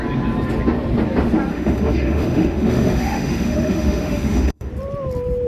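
London Underground train running, heard from inside the carriage: a loud, steady rumble and rattle of the train on the track. The sound cuts off abruptly about four and a half seconds in, and a wavering voice follows.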